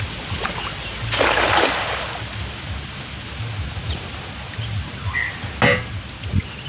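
A cast net landing on river water: a brief splashing hiss about a second in as the weighted net hits the surface. Later comes a single sharp knock, the loudest sound.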